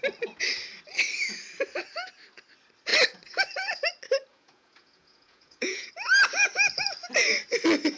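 Human laughter in several fits of quick, pitched pulses; the longest fit comes in the second half.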